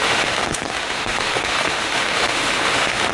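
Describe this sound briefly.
Steady rain falling, with frequent sharp, irregular drop impacts close by.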